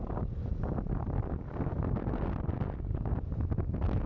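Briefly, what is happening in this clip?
Wind buffeting the microphone while riding a Vespa GTS 300 scooter at road speed, with the scooter's single-cylinder engine running underneath.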